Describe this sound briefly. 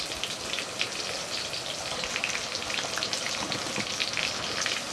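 Pork belly sizzling as it fries.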